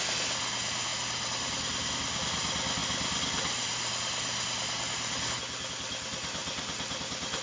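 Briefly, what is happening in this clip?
Percussionaire VDR-4 high-frequency percussive ventilator driving a Phasitron: a rapid, even puttering of gas pulses over a steady hiss of airflow.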